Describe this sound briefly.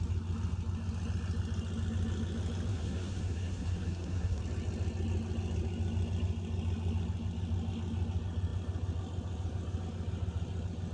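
A 6.0-litre LS-series V8, swapped into a 1998 Mustang GT, idling steadily with a low, pulsing exhaust note.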